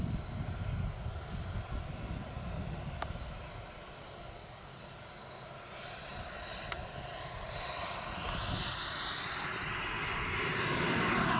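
Model turbine jet engine of an RC T-45 Goshawk at low throttle on landing approach. Its high whine grows louder over the last several seconds as the jet comes in close, and it slides down in pitch before levelling off.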